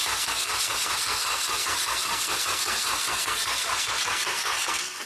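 Starter cranking a Honda K20 inline-four swapped into a Civic, an even rhythm of about eight compression pulses a second. It turns over without catching and cuts off about five seconds in.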